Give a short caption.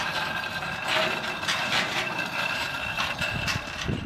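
An engine running with a steady high whine and a continuous metallic rattle, cutting in abruptly and loud throughout.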